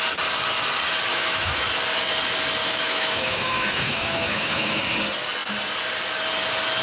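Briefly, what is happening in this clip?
Handheld angle grinder cutting ceramic floor tile, running steadily with a motor whine and surging louder as the disc bites.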